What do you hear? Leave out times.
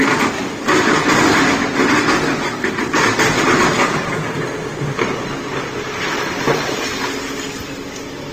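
Excavator diesel engine running under load while digging broken rock, with repeated loud, rough rushing and scraping surges.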